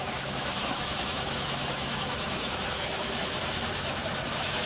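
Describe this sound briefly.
Circular sawmill running, driven by a Case steam tractor: the machinery hums steadily while a board is sawn.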